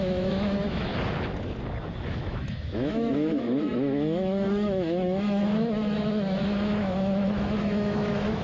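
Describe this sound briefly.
An 85cc two-stroke motocross bike's engine running at high revs under hard throttle.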